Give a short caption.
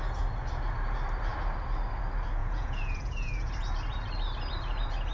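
Small songbirds chirping with short, quick down-sliding calls.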